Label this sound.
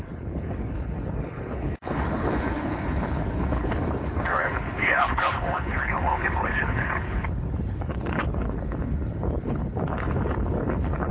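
wind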